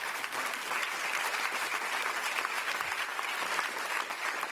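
Theatre audience applauding, dense steady clapping.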